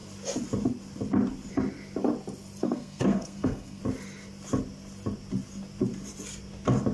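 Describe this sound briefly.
A hand smearing solid fat over an aluminium baking tray.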